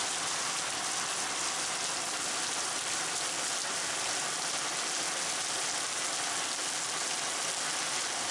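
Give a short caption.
Heavy rain from a storm cell falling steadily, a dense even hiss of drops striking the ground and puddles.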